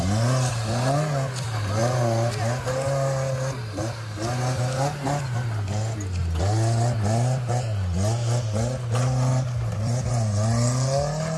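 Off-road 4x4's engine revving up and down over and over as it crawls over dirt mounds, then rising steadily near the end as it pulls away.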